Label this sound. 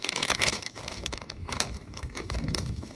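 plastic packaging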